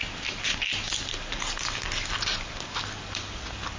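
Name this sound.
bioplastic film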